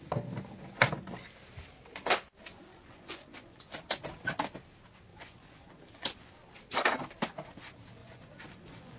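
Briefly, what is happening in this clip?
Irregular sharp metal clicks and clinks of a screwdriver and a loose metal door pull handle being unscrewed and handled against a wooden door.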